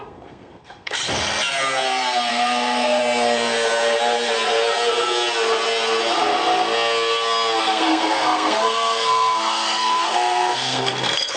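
Handheld cut-off tool running with its abrasive wheel cutting sheet-steel firewall, a steady high whine with hiss, the pitch wavering slightly as it cuts. It starts about half a second in and stops just before the end.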